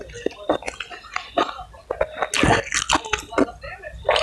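A man chewing a mouthful of a spicy instant-noodle dish close to a clip-on microphone: irregular wet mouth clicks and crackles, busiest about two and a half seconds in.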